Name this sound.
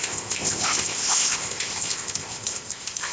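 water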